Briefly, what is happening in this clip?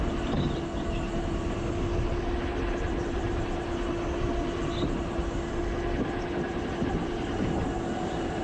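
Go-kart running on track, heard from on board: a steady hum that holds one pitch throughout over a continuous rattling rumble of the kart and its tyres.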